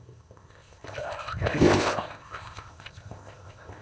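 Water sloshing and splashing in and around a plastic bucket worked in pond water: a rush of water that builds about a second in, peaks briefly and fades, with small knocks and drips around it.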